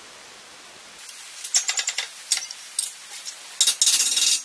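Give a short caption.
Steady background hiss.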